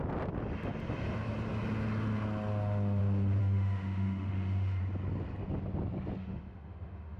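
Ayres Turbo Thrush's turboprop engine and propeller at take-off power as the plane runs down the airstrip and passes close by. The drone is loudest and drops in pitch as it goes past about four seconds in, then fades as it moves away.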